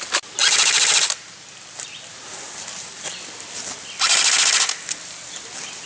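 Airsoft electric rifle firing two short full-auto bursts, each under a second long, about three and a half seconds apart.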